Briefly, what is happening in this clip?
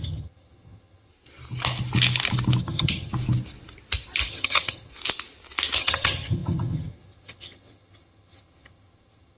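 Rusty metal parts of an antique bread cutter being handled and taken apart by hand.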